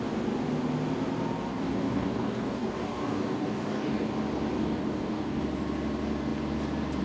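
Cabin noise of a 2010 Nova Bus LFS city bus under way: a steady engine and drivetrain drone with road rumble. The drone's pitch steps up a little about two and a half seconds in.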